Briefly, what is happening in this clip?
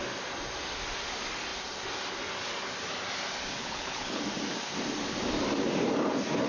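Pressure washer spray from a 25-degree nozzle tip, a loud steady hiss of the water jet striking the trailer's metal side as it rinses off foam.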